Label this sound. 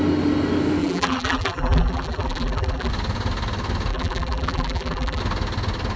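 truck engine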